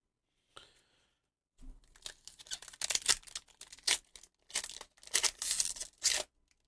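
Foil wrapper of a Pokémon booster pack being torn open and crinkled by hand: a run of loud crackling tears lasting about four seconds, then a single sharp click near the end.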